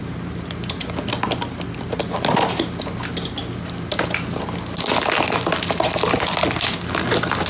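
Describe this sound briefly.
A Funko Mystery Mini's foil blind bag being handled and torn open.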